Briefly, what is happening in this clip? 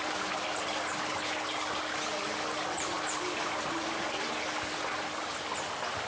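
Steady rushing of a forest stream, with thin, high, short bird chirps now and then and a faint steady hum.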